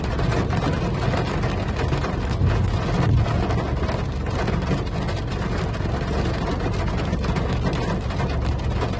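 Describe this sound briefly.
Toyota Camry driving on a wet road: steady rumble and tyre noise.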